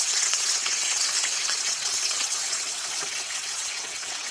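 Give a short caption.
Smoked back bacon sizzling in hot sunflower oil in a frying pan on a Trangia alcohol stove.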